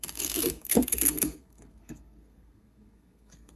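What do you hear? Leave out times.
Hands handling a small plastic-framed drone on a wooden table: a few light clicks and knocks.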